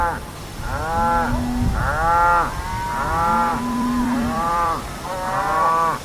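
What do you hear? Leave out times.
A cattle herd of cows and calves mooing and bawling.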